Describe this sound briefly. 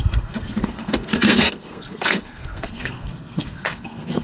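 Plastic blower housing and recoil starter of a Briggs & Stratton Quantum mower engine being worked loose and lifted off: a few irregular knocks, scrapes and rattles.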